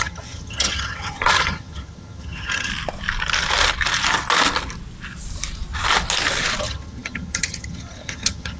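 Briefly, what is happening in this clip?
Plastic bottle crinkling and crunching in irregular bursts as macaques bite and handle it.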